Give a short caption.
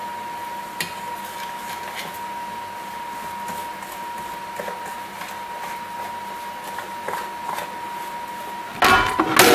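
A wire whisk tapping lightly in a stainless steel bowl of flour.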